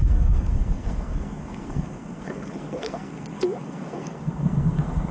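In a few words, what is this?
wind and water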